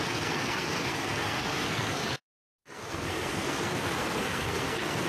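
Shallow river water rushing over rocks, a steady hiss that cuts out completely for about half a second near the middle.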